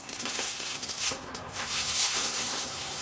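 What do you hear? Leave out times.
Spaghetti frying in an oiled nonstick frying pan over a gas burner.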